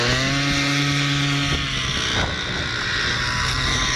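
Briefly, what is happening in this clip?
Powered ice auger drilling through lake ice.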